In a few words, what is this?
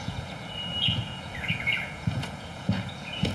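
footsteps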